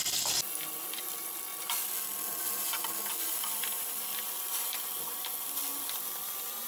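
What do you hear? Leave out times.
Shrimp frying in hot oil in a nonstick pan.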